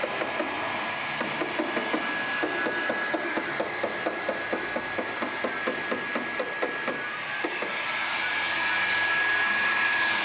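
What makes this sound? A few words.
hammer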